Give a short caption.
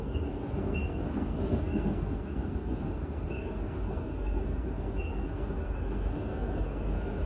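New York City subway train running at speed, heard from inside the car: a steady deep rumble of wheels on the rails, with short high-pitched chirps recurring throughout.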